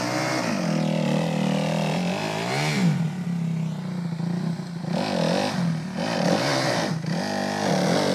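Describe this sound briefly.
Kawasaki KX250F four-stroke single-cylinder dirt bike engine under load climbing a steep rocky trail, revved up and down again and again.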